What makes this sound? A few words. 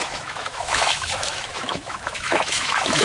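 wading footsteps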